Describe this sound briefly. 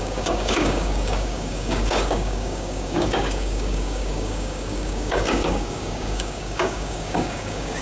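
About a dozen irregular mechanical clicks and knocks from the console of a Cavaillé-Coll pipe organ, some in quick pairs, over a low steady hum. No notes sound yet.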